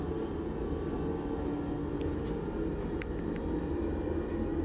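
Diesel railcar running, heard from inside its toilet compartment: a steady rumble with a constant low hum, and a few faint light clicks in the middle.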